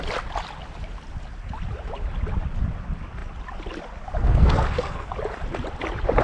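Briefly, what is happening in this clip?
Rushing spring-runoff water, a steady noisy rush, with wind buffeting the microphone in low gusts.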